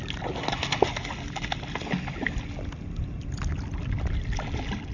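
Shallow seawater sloshing and lapping around a camera held just above the waterline, with a steady low rumble of water on the microphone and scattered light ticks.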